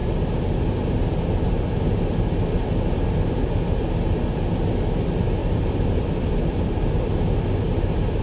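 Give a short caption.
A truck's engine idling, heard from inside the cab as a steady low rumble while the truck stands still.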